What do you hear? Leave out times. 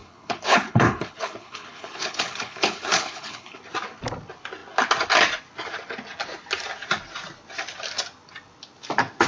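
Football trading card packs and cards being handled: irregular clicks, taps and short rustles as packs are opened and cards are slid and flicked.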